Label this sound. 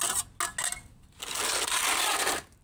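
dishes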